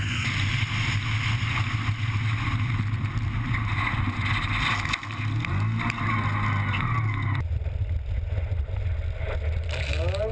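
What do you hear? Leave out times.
Honda Civic Type R rally car's four-cylinder engine running hard through the gears on a gravel stage, heard from inside the car over a steady rush of gravel and wind.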